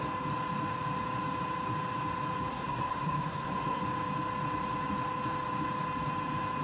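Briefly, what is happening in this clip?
Electric potter's wheel running at a constant speed: a steady hum with a thin, even high tone.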